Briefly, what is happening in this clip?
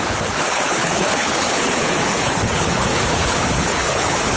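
Shallow river water rushing and splashing over a stony rapid crowded with salmon swimming upstream to spawn. The sound is a steady wash of water, with wind rumbling on the microphone.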